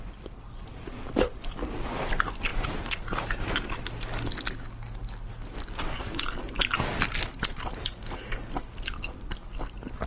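Eating spicy sea snails out of their shells: sucking and chewing, with many irregular sharp clicks.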